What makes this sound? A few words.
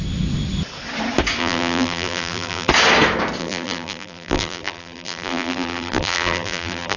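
chopping, sledgehammer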